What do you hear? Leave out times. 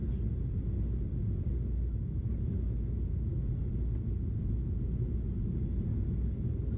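Steady deep rumble of a Boeing 737's engines and airflow heard inside the cabin during the descent to land.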